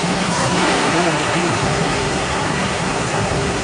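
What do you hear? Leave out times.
1970 Plymouth 'Cuda AAR's 340 cubic-inch V8 running at idle with its side-exit exhaust, just after being started. The level stays steady.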